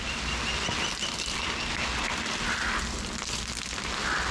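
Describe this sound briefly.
Water from a garden hose splashing steadily onto plants, soil and tree foliage, while birds call over and over in short repeated notes in the background.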